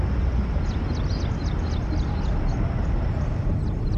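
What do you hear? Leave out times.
Intercity express passenger coaches rolling past with a steady low rumble of wheels on the track. Many short, high chirps of small birds sound above it in two spells.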